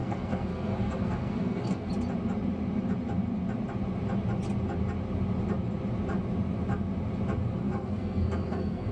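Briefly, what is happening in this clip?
Czech Railways class 854 diesel railcar running at speed, heard from the driver's cab: a steady diesel engine drone, with the wheels clicking irregularly over rail joints and points.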